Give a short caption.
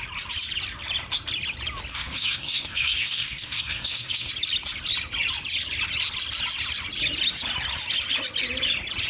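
A flock of budgerigars chattering without a break: dense overlapping chirps, warbles and squawks.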